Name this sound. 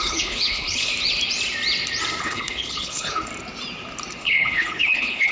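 bird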